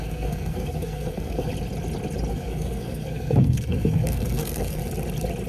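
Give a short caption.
Steady, muffled water rumble of an aquarium as heard by an action camera submerged in the tank, inside its waterproof housing. A single dull knock late on is the loudest sound.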